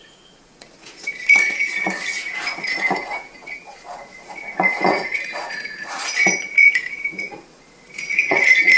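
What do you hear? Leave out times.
Antique sleigh bells on a leather strap jingling and rattling in repeated short bursts as the strap is handled and shifted, with small clicks and knocks of handling.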